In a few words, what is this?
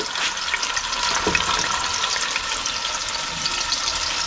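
frying oil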